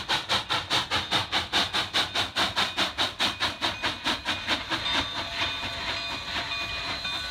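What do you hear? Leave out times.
Narrow-gauge K-36 steam locomotive working hard.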